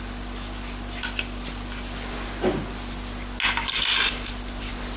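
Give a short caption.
Scattered sharp metal clicks and clacks.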